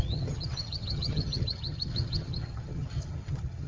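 A small bird singing a quick run of high, evenly spaced chirps, about six a second, that stops about two-thirds of the way through, over a constant low outdoor rumble.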